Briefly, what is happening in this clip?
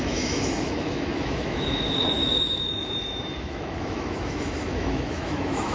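CN freight train of autorack cars rolling past on curved track: steady rumble of steel wheels on rail.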